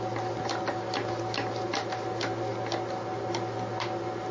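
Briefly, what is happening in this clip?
Plastic one-handed squeeze bar clamps being picked up, set and ratcheted tight on a glued box: scattered clicks and clacks, some in quick runs, over a steady machine hum in the background.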